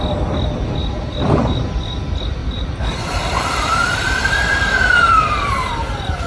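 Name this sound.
insects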